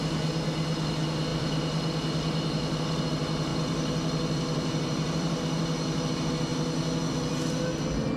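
Large circular sawmill blade sawing through a hard maple log as the carriage feeds it, a steady whine over the mill's constant drone. The whine drops away near the end as the cut finishes, followed by a thump.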